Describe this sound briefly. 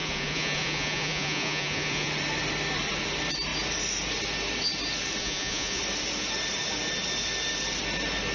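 CNC door-edge processing machine running: a steady mix of motor hum, cutter and trimming-head noise and air hiss.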